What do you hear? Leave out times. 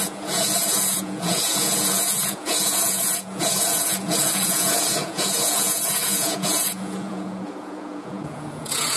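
A turning tool cutting the outside of a spinning mulberry bowl blank on a wood lathe: a hissing, scraping cut in repeated passes with short breaks, over the lathe motor's steady hum.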